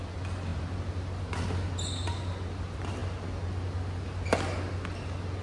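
Badminton rally: sharp cracks of rackets striking the shuttlecock, the loudest about four seconds in, and a short squeak about one and a half seconds in, over a steady low hum.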